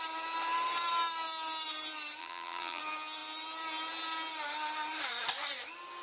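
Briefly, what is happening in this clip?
Handheld rotary tool with a cut-off disc running at high speed, a steady whine that dips and wavers as the disc bites into the antenna mounting plate.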